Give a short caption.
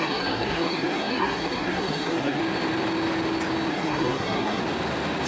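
Boeing 767-300ER's twin turbofan jet engines running at taxi power: a steady, loud whine over a low hum that hardly changes in level.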